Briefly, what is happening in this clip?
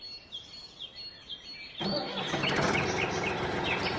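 Birds chirping and twittering.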